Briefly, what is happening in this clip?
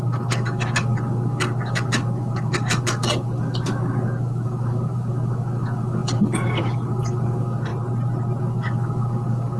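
Small irregular ticks and clicks of a fine brush working oil paint on a painting panel, with a few louder clicks scattered through, over a steady low room hum.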